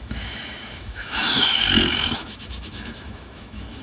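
A person breathes out audibly once, a sigh-like exhale lasting about a second. Near the end, a crayon scratches faintly on paper in short colouring strokes.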